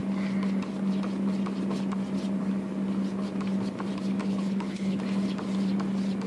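A steady low hum with many light taps and scratches scattered through it, as a kitten's paws and claws strike a computer monitor's screen.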